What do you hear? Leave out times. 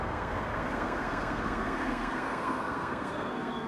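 City street traffic.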